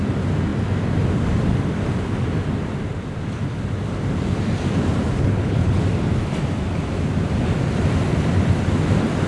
Soundscapes > Nature
Stormy sea on the island of Elba. Taken in a sheltered spot. What a spectacle!
beach, coast, ocean, sea, stormy, water, wave